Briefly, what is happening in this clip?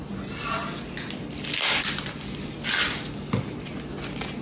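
Fresh green corn husks being peeled and torn off an ear of sweet corn by hand: crackling, rustling and tearing in irregular bursts, with a few sharper, louder snaps.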